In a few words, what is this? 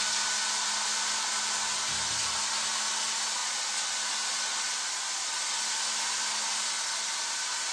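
hair dryer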